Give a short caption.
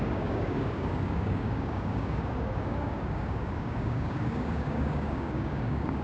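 Steady rushing background noise of road traffic carried into a station walkway, even and unbroken.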